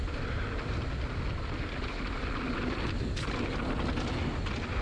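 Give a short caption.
Mountain bike riding down a rough trail: wind buffeting the camera microphone over the steady rumble and rattle of the tyres and bike on the ground, with a few sharp knocks from bumps.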